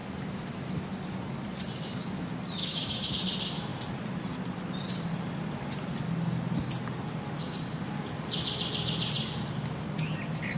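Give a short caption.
Birdsong.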